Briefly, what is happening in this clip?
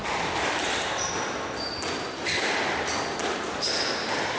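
A squash rally: the ball is struck by rackets and smacks off the walls again and again, with short high squeaks from the players' shoes on the court floor, over a background murmur of voices.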